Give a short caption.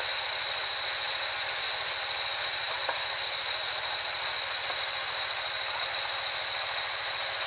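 Band sawmill's blade ripping a large timber plank lengthwise: a loud, steady high-pitched whine over the hiss of the cut.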